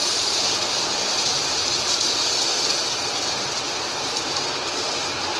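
Sooji (semolina) batter sizzling steadily in oil on a hot iron tawa as it is spread out with a steel ladle, the hiss easing slightly over the few seconds.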